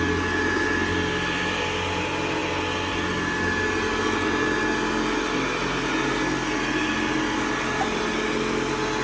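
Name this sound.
vacuum cleaner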